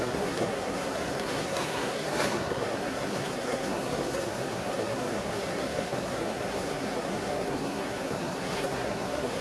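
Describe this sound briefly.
Steady rushing noise like wind on the microphone, with a few faint clicks and rustles.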